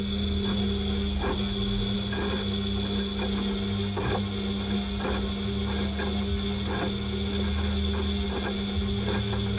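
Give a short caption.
Bosch front-loading washing machine tumbling a wet load.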